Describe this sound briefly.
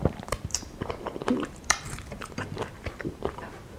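Close-miked eating.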